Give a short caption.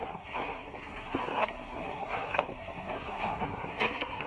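Water rushing and splashing against a sailing dinghy's bow as it planes along, with irregular surges of spray breaking over the bow.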